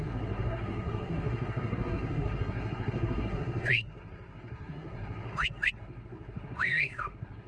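Outboard motor of a small aluminium boat running steadily, then throttled back about three and a half seconds in. A person then gives four short whistles, some sliding up and one of three quick pips, calling a dog.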